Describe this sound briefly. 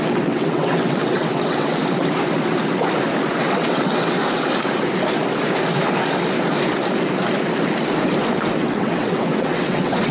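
Sea waves washing at the shore with wind on the microphone.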